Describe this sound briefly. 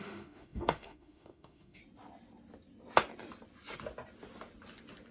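A baby handling a plastic spoon in a high chair: a few light, sharp knocks and taps.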